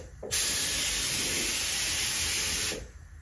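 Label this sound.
spray gun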